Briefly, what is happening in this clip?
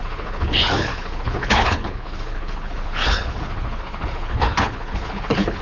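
Idling truck engine running as a steady low rumble, with several sharp knocks and clatters and a couple of brief squeaks over it.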